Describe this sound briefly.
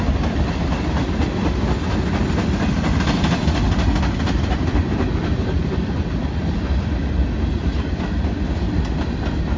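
Freight train cars (tank cars, covered hoppers and boxcars) rolling past close by.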